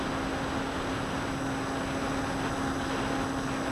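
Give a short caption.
A Turnigy D2826-10 1400 kV brushless outrunner motor drives an 8x5 propeller on a Bixler 2 foam plane in flight, heard from on board as a steady propeller drone over a constant rush of air noise.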